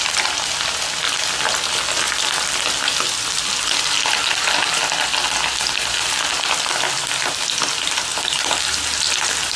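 Batter-coated mushroom pieces deep-frying in hot oil: a steady sizzle with many small crackling pops.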